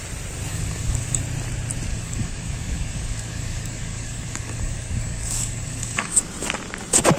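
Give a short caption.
Footsteps and brushing through dry forest undergrowth.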